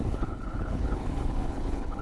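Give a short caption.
Royal Enfield Himalayan motorcycle's single-cylinder engine running steadily while under way, a continuous low rumble with no pauses.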